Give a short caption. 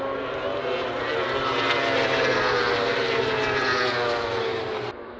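A pack of World Superbike racing motorcycles going past at high revs, their engine notes sweeping up and down in pitch as they pass.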